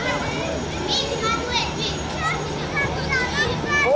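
Young children calling out and chattering during play, short high-pitched shouts scattered through.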